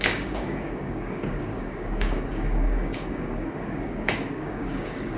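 Toe and ankle joints popping under a chiropractor's manipulation: about seven short, sharp cracks over five seconds, unevenly spaced.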